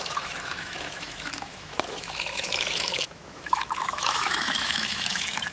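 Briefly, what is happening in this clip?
Water poured from a drinking glass into a metal pot of sugar, glassful after glassful. Several splashing gushes come with short breaks between them as the glass is refilled.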